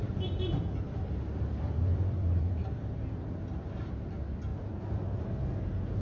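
A metal spatula scrapes and clicks against a large iron wok as oyster omelette is pushed around in the frying pan, over a steady low rumble of street traffic. A deeper drone swells for about a second around one and a half seconds in.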